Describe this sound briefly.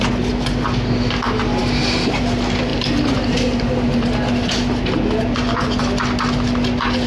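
Irregular small clicks and scratches of a laptop motherboard being scrubbed clean by hand, over a steady low hum. The cleaning targets moisture that is suspected of keeping the laptop from powering on.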